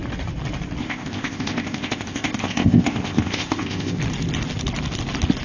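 A group of miniature horses trotting on concrete: many quick, overlapping hoof clip-clops. A loud rush of noise at the start fades over about two seconds.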